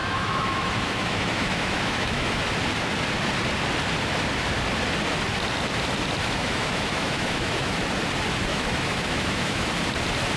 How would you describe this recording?
Sounds heard on the Tree Trail at Lost Bridge West State Recreation Area, Andrews, IN. Recorded using a Zoom H1n recorder. Part of an Indiana Arts in the Parks Soundscape workshop sponsored by the Indiana Arts Commission and the Indiana Department of Natural Resources.